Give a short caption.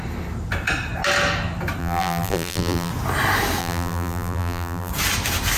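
Light clicks and scrapes of a screwdriver working on the air-cooled VW engine's sheet-metal tins.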